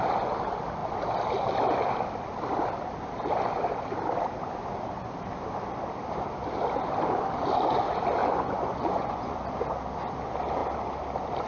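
Small waves washing and lapping at the shoreline, swelling and fading every second or two.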